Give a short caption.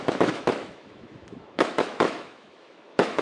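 Aerial fireworks display.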